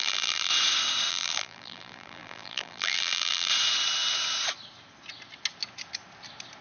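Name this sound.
power drill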